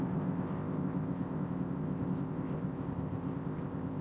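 Steady cabin noise inside an Airbus A321-211 airliner in flight: the low, even drone of its CFM56 turbofan engines mixed with the rush of air along the fuselage.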